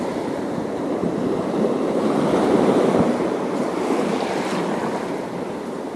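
Sea waves washing and surging, with wind on the microphone; the wash swells about one and a half to two and a half seconds in. A short click near the end.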